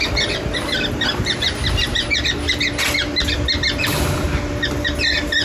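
Cockatiels in an aviary chirping in a fast, steady stream of short, high calls: the birds are fighting.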